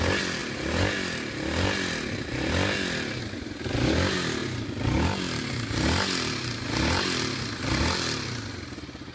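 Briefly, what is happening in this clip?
Kawasaki D-Tracker 250's single-cylinder four-stroke engine idling in neutral.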